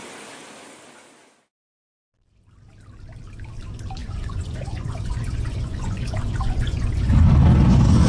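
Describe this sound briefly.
Shower water running and dripping.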